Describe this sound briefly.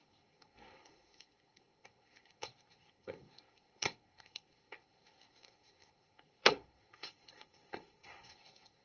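Panini Prizm basketball trading cards and packs being handled.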